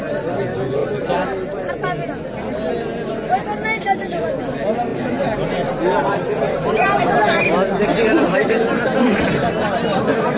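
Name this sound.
crowd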